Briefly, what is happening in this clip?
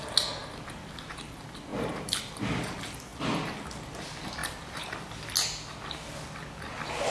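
Close-up eating sounds of a person chewing and biting into large dumplings, with many short wet mouth clicks and smacks, over a faint steady low hum.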